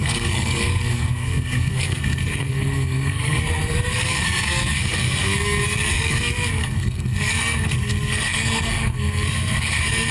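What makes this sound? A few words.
race car engine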